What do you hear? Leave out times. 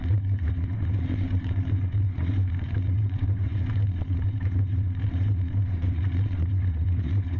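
Steady, loud low rumble of wind and tyre vibration picked up by a bicycle-seat-mounted GoPro Hero 2 during a ride, unchanging throughout.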